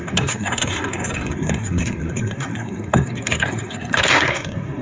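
Nylon cast net being gathered and handled in a small fiberglass boat: rustling mesh and small clicking rattles of its sinker weights, with a single knock a little after three seconds and a short, louder rush of noise about four seconds in.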